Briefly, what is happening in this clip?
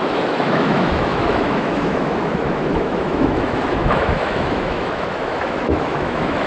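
Whitewater rapids rushing around a kayak, with wind buffeting the microphone.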